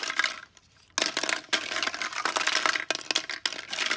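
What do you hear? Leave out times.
Toilet flushing, a long loud rush of water through the bowl, with hollow plastic eggs clattering against each other and the porcelain.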